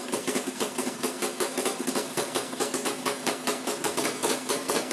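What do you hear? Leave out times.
Yamaha Jupiter drag-bike engine, a four-stroke single bored to 200cc, fires up and settles into a steady idle, pulsing rapidly and evenly through its open racing exhaust.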